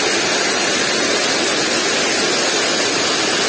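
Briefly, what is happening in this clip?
Shallow river water rushing over rocks in a riffle: a steady, even rush.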